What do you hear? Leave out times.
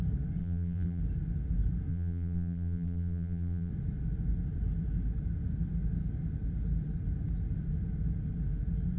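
Steady low rumble of a Boeing 737-700 airliner on descent, heard inside the passenger cabin: jet engine and airflow noise.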